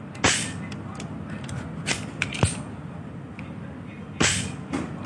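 Spring-loaded plunger of a plastic match gun snapping shut as it is cocked and released, several times. The two strongest snaps come about half a second in and near the end, with a quicker pair of sharper clicks in between.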